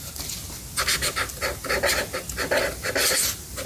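Red felt-tip marker writing on paper: a string of short, quick strokes, starting about a second in.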